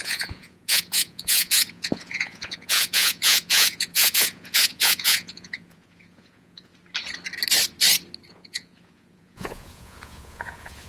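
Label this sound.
scraping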